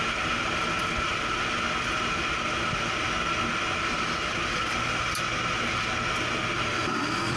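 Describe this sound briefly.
Gas furnace's induced-draft inducer fan running with a steady hum and a high whine.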